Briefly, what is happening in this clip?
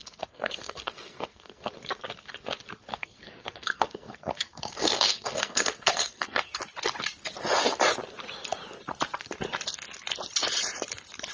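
Close-miked crackling of a cooked prawn's shell being pulled apart and peeled, with crunchy biting and chewing of the prawn, in repeated loud clusters of clicks.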